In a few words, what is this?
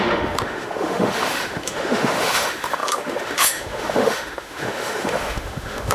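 shotgun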